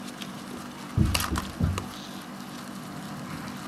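Low room noise broken, a little over a second in, by a few soft thumps and sharp clicks: handling noise of the hand-held plastic cup of mealworms.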